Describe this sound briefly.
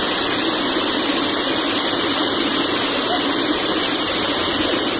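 Stream water rushing over rocks in a small cascade, a steady hiss.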